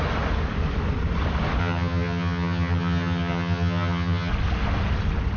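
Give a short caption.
Wind noise on the microphone over small waves washing onto a sandy shore.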